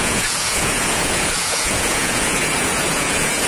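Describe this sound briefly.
Corded electric angle grinder cutting a light-steel (baja ringan) profile.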